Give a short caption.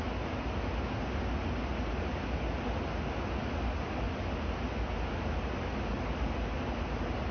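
Steady cabin noise of an airliner in flight: the constant drone of engines and rushing air, heaviest in the low rumble and unchanging throughout.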